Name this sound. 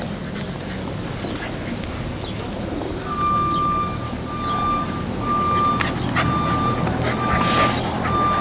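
reversing alarm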